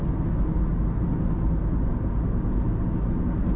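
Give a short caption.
Car driving along at a steady pace: constant engine and tyre noise, strongest in the low range.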